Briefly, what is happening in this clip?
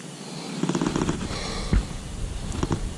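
Close, sharp knocks and clicks.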